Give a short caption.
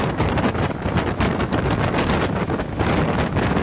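Steady rush of wind buffeting the microphone while filming from a moving passenger train, over the continuous running noise of the train at speed.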